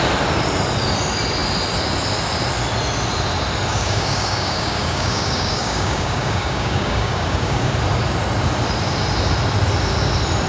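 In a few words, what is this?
rumble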